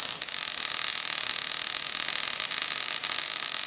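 Arc welding on a steel car frame rail: the welding arc's steady crackling hiss, getting brighter about half a second in.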